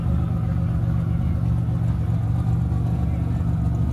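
Drag car's engine idling steadily, loud and close.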